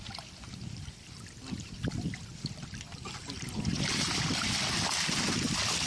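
Water splashing and sloshing as a wet cast net is hauled up out of shallow muddy water by hand, with water running off the net. The splashing grows louder about three and a half seconds in.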